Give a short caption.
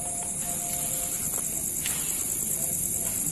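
Night chorus of crickets: a steady, high-pitched trilling, with a few faint clicks.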